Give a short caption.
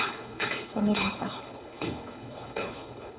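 Wooden spatula stirring and scraping diced chicken around a stainless steel pan, with repeated scrapes and knocks at uneven intervals over the light sizzle of the chicken frying in oil.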